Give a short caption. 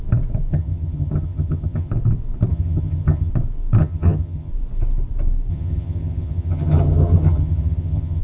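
Steel carving knife cutting into a stone seal.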